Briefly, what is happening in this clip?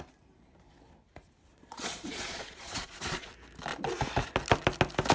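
Paper inner pouch of a box of Jiffy cornbread mix crinkling and rustling, with quick crackles, as the dry mix is shaken out into a plastic mixing bowl.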